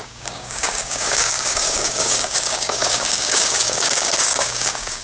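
Packing material being crumpled and rustled by hand while a boxed diecast model is dug out of a shipping box: a steady crinkling crackle that fades near the end.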